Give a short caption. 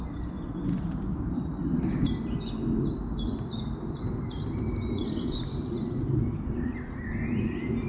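Small woodland songbirds singing and calling, short chirps and quick trills, over a steady low rumble.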